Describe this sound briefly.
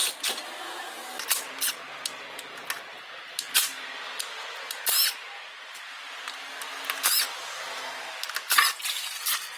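Cordless drill undoing an automatic transmission's sump-pan bolts, running in a dozen or so short loud bursts over a steady background hiss.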